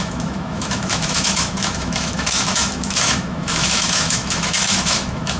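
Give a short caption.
GAN Infinity 3x3 speed cube being turned fast, its layers clacking in quick dense runs.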